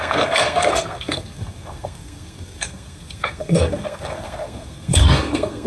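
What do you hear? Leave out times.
Mostly quiet, with faint mouth clicks and small handling noises while she drinks from a paper cup.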